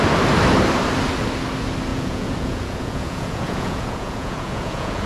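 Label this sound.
ocean waves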